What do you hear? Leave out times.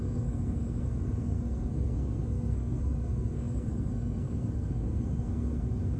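Rolls-Royce BR715 turbofans of a Boeing 717 heard from inside the cabin: a steady roar with a high engine whine.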